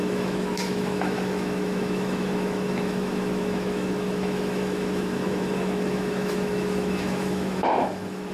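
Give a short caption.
A steady low hum.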